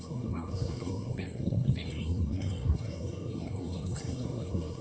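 Steady low rumble of wind on the microphone, with scattered faint bird chirps.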